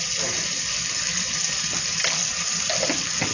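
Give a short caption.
A pot of food sizzling steadily on a fire in a clay stove.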